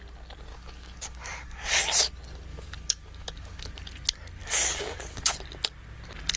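Close-miked chewing of a handful of rice and chicken curry eaten by hand, with short wet mouth clicks and two loud noisy bursts about two and five seconds in. A steady low hum sits underneath.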